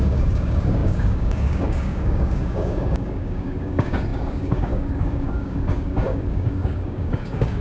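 Passenger train running along the track, heard from inside the guard's compartment: a steady low rumble of the wheels with sharp clacks over the rail joints, more of them in the second half.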